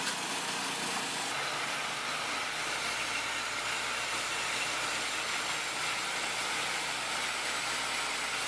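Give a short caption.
High-pressure washers spraying military vehicles: a steady hiss of water with a machine hum underneath that shifts in pitch several times.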